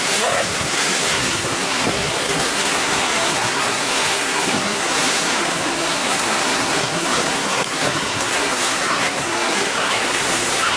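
River rapids rushing around a raft: a loud, steady rush of churning whitewater.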